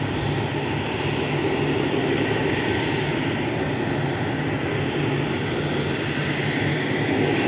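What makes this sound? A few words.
jet engine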